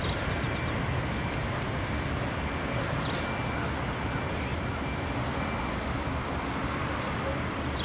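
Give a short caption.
Diesel railcars of the Shigaraki Kohgen Railway SKR300/310 type running with a low, steady rumble as the train moves slowly away round a curve.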